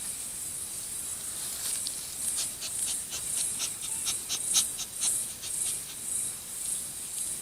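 Giant anteater sniffing and snuffling in the leaf litter close to the microphone, with a quick run of short sharp sniffs in the middle. Behind it a high insect chirr pulses about twice a second.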